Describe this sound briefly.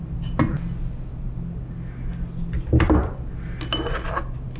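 A steel tube and small metal measuring tools handled on a wooden workbench.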